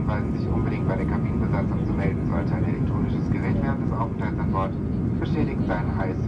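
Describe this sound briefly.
Steady, loud cabin roar of an Airbus A320 climbing after takeoff: engine and airflow noise heard from a window seat. A cabin announcement voice over the PA runs through it.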